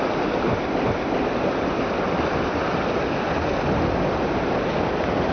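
Steady rush of ocean surf surging and washing against shore rocks.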